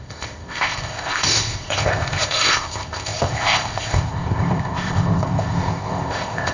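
Paper catalogue pages being handled and rustled, with scattered clicks and a sharp knock about one and a half seconds in.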